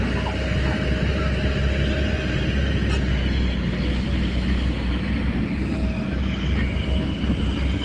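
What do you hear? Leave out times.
Steady low rumble of diesel earthmoving machinery, an excavator and dump trucks working at a distance.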